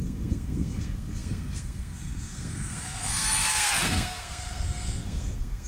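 Twin 50 mm electric ducted fans of an RC Boeing 737 model airliner whining in flight over a steady low rumble. The sound swells to a peak as the model passes close about three and a half seconds in. The whine steps up in pitch just before the pass and drops near the end.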